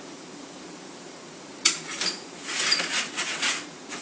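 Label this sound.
metal parts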